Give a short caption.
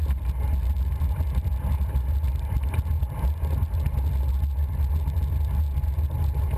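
H-36 Dimona motorglider's piston engine and propeller running at low power, a loud steady low rumble heard from inside the cockpit.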